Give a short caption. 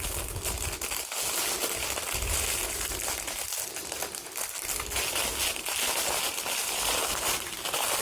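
Plastic packaging of a diamond-painting kit crinkling and rustling as it is handled.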